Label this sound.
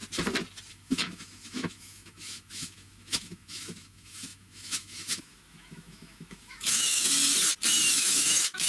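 cordless drill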